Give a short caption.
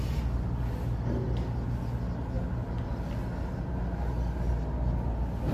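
Steady low hum of a docked riverboat's diesel machinery running, even and unbroken.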